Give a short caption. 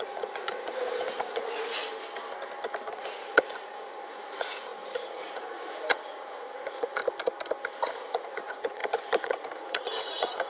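Computer keyboard being typed on: irregular runs of key clicks.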